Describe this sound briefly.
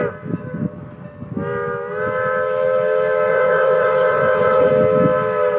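Steam locomotive sounding its whistle, a chord of several tones, in three long blasts for a road crossing, while its exhaust chuffs and the train rumbles by.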